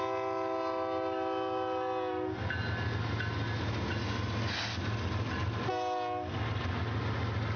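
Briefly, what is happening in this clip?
BNSF freight locomotive's air horn blowing the grade-crossing signal: long, long, short, long.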